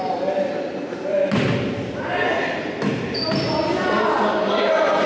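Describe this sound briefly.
A basketball dribbled and bouncing on a hardwood gym floor during play.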